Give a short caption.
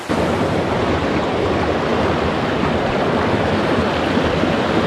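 Rushing water of a small rocky trout stream tumbling over riffles and small cascades, a steady rush.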